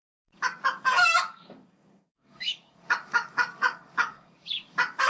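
Chicken clucking and squawking: a longer squawk about half a second in, then a string of short clucks about three a second, ending in another squawk that cuts off suddenly.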